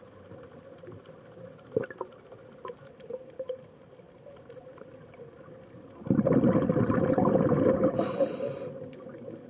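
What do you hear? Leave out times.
Underwater, a scuba diver's regulator exhaust.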